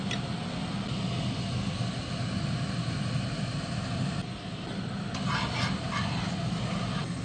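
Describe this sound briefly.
Steady low machine hum.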